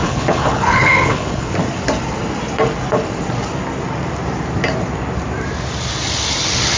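Cauliflower and carrots sizzling in a wok with a little water just added, stirred with a wooden spatula that knocks against the pan a few times. The sizzle grows louder near the end. A short rising cry sounds about half a second in.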